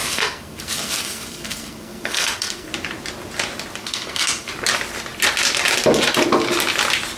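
Plastic packaging bags crinkling and rustling in irregular bursts as they are handled.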